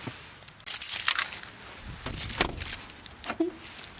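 Keys jangling and clothes rustling as a person climbs out of a car, with several sharp knocks as the car door is shut.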